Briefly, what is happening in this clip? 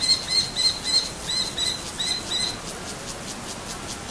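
Common kestrel calling: three long series of rapid, evenly repeated high notes.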